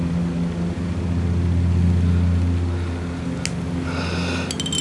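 Steady low machine hum in a workshop, with a single sharp click a little past halfway and a few small tinkling clicks near the end as small parts are worked onto a small-engine carburetor.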